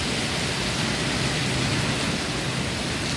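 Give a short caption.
Heavy rain falling steadily on a city street, with vehicles driving past on the wet road.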